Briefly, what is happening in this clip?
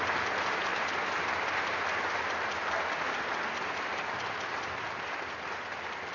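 Audience applauding after an orchestral performance.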